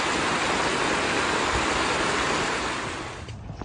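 Creek water rushing over the low concrete weir of a fish ladder, a steady rush of white water that fades quickly about three seconds in.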